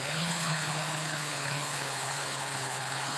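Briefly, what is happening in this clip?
Chainsaw carving into a block of wood, its engine revving up and dropping back over and over as the chain bites and eases off.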